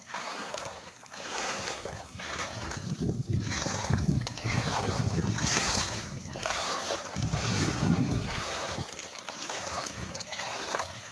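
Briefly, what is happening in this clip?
Wading through knee-deep floodwater.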